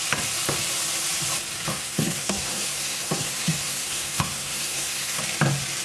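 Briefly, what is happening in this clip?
A knife chopping tomatoes on a wooden cutting board, a few sharp knocks.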